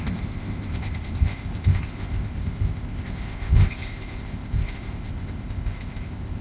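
Cabin rumble of a Boeing 777-300ER rolling on the ground after landing. Irregular low thumps come through as the wheels run over the pavement, with a few faint ticks.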